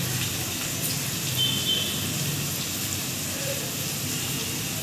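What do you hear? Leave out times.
Steady sizzle of onion and green chilli frying in hot oil, with a few light clicks of a steel potato masher against a steel plate.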